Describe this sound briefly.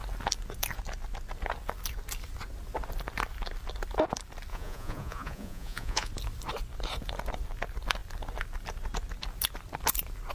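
Close-up eating sounds: wet mouth noises and chewing while eating whipped-cream cupcake from a plastic cup with a spoon, with a dense run of sharp clicks and smacks throughout and a steady low hum underneath.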